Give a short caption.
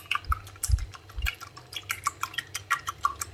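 Metal wire whisk beating eggs in a bowl.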